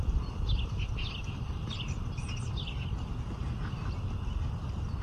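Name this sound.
birds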